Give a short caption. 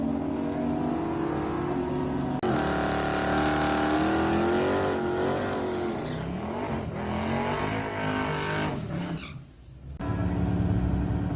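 Drag racing car engines revving hard and accelerating, their pitch climbing and falling again several times.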